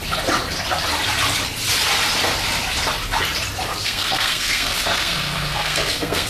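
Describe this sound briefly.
Forks and spoons clicking against bowls while noodles and broth are slurped from them, with a steady low hum underneath.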